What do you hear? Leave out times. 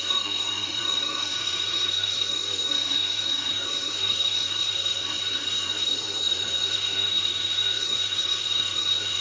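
Leadwell V40 CNC vertical machining centre running under power: a steady low hum with a constant high-pitched whine.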